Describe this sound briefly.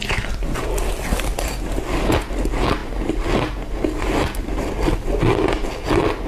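Close-miked crunching and chewing of big mouthfuls of soft crushed ice: a fast, unbroken run of crisp crunches.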